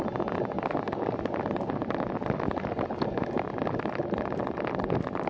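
Wind buffeting the microphone over the steady rattle and clatter of a cyclocross bike being ridden over bumpy dirt and pine needles, with many short sharp knocks all the way through.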